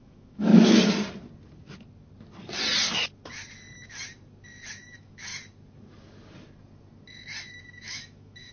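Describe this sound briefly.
Lego Technic parts clicking and tapping as they are fitted, with a small Lego servo motor whirring in about nine short bursts as it swings a pneumatic valve back and forth.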